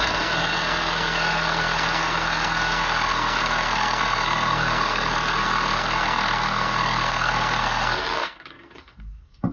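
Compact cordless reciprocating saw, a Milwaukee M12 Fuel Hackzall, running steadily as its blade cuts through a metal rod clamped in a vise. The cut goes through and the saw stops about eight seconds in.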